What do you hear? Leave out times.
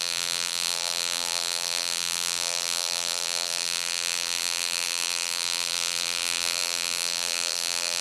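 A power tool running steadily.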